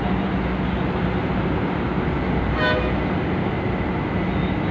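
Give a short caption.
Steady low drone of a container ship's engines and machinery as the ship moves close past the quay.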